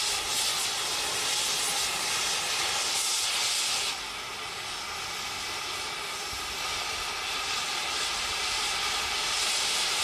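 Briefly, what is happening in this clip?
Oxy-fuel cutting torch hissing steadily as its flame and oxygen jet cut through the riveted steel plate of a steam locomotive.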